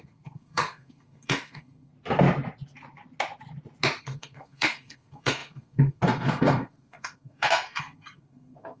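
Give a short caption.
A cardboard hockey-card box being opened and hard plastic card cases handled. Scattered clicks, taps and short scrapes.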